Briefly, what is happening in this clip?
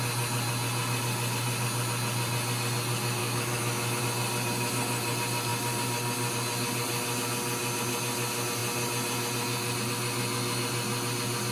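Steady hiss with a low hum, unchanging throughout, with no distinct sounds standing out: background room or recording noise.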